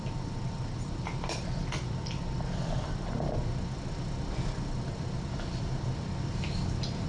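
Domestic cat purring steadily while being stroked, with a few faint clicks.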